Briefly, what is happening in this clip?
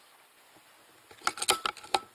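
An air rifle fires a single sharp shot at a rat.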